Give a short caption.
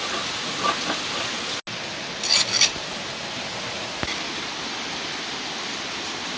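Hand-held stone grinding spice seeds against a flat stone slab.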